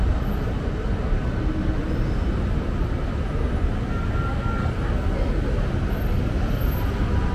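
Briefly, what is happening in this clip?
Steady city traffic noise, a constant low-heavy rumble of street traffic with no single vehicle standing out.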